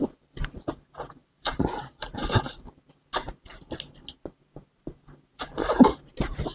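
Slurping and chewing of bakso meatball soup with rice vermicelli noodles: short slurps of noodles and broth off a spoon, with quieter chewing and lip noises between them.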